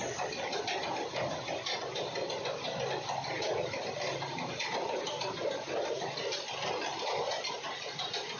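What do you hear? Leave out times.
Continuous rattling and clinking as a yoked pair of bulls drags a log around a circular track and the wooden cage wheel on the centre pole turns with them.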